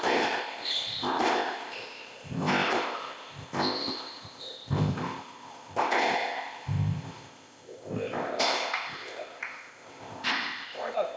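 Squash rally in an echoing court: the ball is cracked off rackets and smacks off the walls and floor in a run of sharp, ringing hits about a second apart. A few short high squeaks come from shoes on the wooden court floor.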